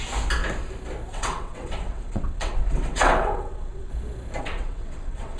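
Sheet-metal clunks and knocks from the top panel of a Kenmore 80 Series electric dryer being pushed and tugged as someone tries to pop it open. There are about six knocks, the loudest a little over two and a half seconds in, with a short ringing tail.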